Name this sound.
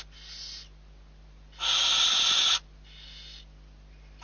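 barn owl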